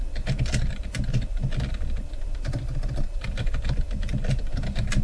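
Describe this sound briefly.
Computer keyboard keys clicking in rapid, steady typing at about 55 words a minute, over a steady low hum.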